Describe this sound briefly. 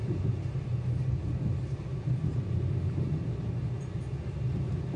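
Cabin running noise of a moving NI Railways Class 4000 (C4K) diesel multiple unit: a steady low rumble from the train underway on the rails.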